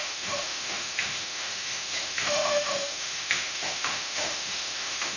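Oil sizzling in a nonstick wok as mustard seeds, chana dal and curry leaves fry for a tempering, stirred with a spatula. A steady hiss, with a few short clicks and scrapes from the spatula and the frying seeds.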